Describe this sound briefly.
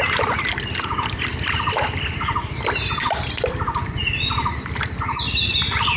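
A hand sloshing and stirring in a shallow muddy water hole, with small splashes and trickling throughout.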